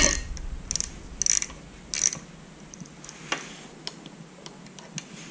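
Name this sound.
ratchet wrench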